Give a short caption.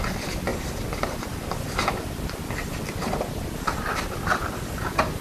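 Cardstock pieces of a paper gift box being handled and pressed together on a craft mat: scattered light taps, clicks and paper rustles.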